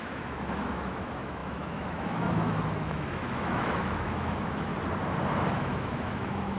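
City street traffic: cars and engines running by in a steady low rumble, swelling louder about two seconds in.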